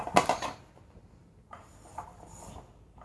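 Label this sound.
fabric rustling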